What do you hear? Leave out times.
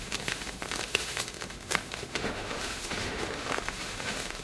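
A gym chalk block being crushed and crumbled, giving dense, irregular crunchy crackles and soft dusty crumbling.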